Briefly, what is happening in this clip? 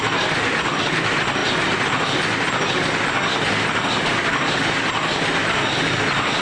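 High-speed paper cup making machine running: a loud, steady mechanical clatter from its rotary forming turrets and feed mechanism.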